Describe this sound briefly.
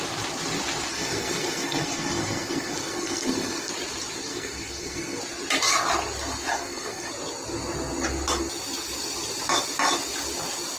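Spatula stirring and scraping in a metal pot of frying curry. Irregular sharp scrapes and knocks sound over a steady sizzle.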